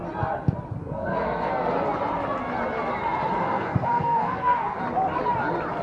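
Pitchside voices at a small football ground: many people shouting and calling over one another in a continuous babble, quieter for the first second, with two dull thuds about a second in and about four seconds in.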